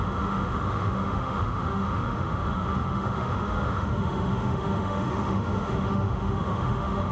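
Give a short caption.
Noise of a vehicle on the move on a road: a steady rumble of wind and tyres with the engine running underneath.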